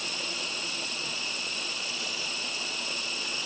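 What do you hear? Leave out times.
Electric food chopper motor running steadily with a high whine, pureeing fried chilies, tomatoes and onions into a paste.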